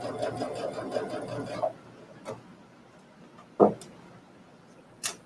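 Brother Luminaire sewing machine running a long basting stitch through knit fabric, its needle going in a steady, even rhythm, then stopping about two seconds in. A short knock and a click follow.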